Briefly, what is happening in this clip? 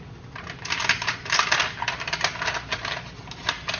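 Kitchen handling sounds: scattered clinks and knocks of bowls, bottles and a knife on a cutting board.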